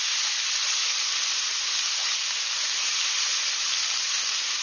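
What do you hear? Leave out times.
Garlic paste sizzling steadily in hot oil in a wok, a smooth, even hiss throughout.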